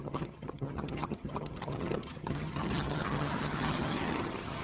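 Footsteps crunching through snow at a walking pace, close to the microphone, getting louder about halfway through.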